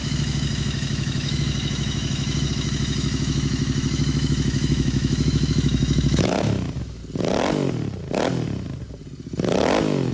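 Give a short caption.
Royal Enfield 650 parallel-twin engine idling through a full stainless-steel aftermarket exhaust with an aero-style end can and its standard baffle insert.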